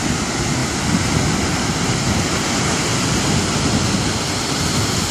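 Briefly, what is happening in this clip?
Ocean surf breaking and rushing on a sand beach, a steady wash of noise, with wind buffeting the microphone.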